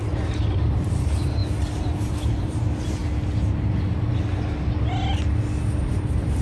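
Brown tabby cat purring in a low, steady rumble, with one short meow about five seconds in.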